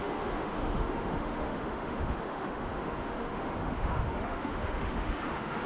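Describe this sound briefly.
Ocean surf washing steadily against a rocky shore, with some wind on the microphone.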